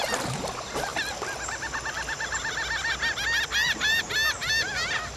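A bird calling in a rapid, even series of short, high chirps lasting about four seconds, growing louder toward the end.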